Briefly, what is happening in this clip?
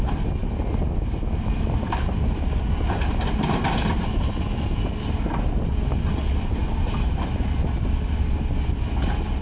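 Hyundai 210 excavator's diesel engine running steadily as it works.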